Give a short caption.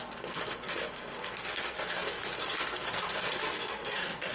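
Plastic vegetable bag crinkling and crackling in a fast, irregular string as hands pull at it, trying to open it; the bag does not tear.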